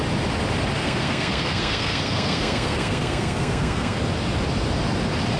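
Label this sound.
ocean waves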